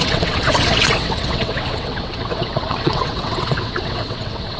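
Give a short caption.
Shallow forest stream trickling quietly.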